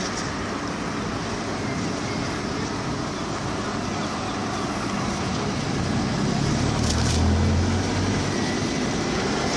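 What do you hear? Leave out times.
Class 377 Electrostar electric multiple unit pulling away and passing close by over a level crossing. Its wheels run on the rails, and the traction motors whine, rising in pitch as it picks up speed. It is loudest as the carriages go past.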